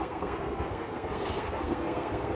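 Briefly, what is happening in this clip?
Steady rush of wind on the microphone over the rumble of bicycle tyres rolling on a concrete path, with a faint hum underneath.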